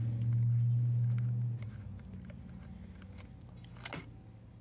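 A steady low hum fades out about two seconds in. Then come light metallic clicks of a socket tool working the terminal bolt on a Shorai lithium motorcycle battery, with one sharp click about four seconds in.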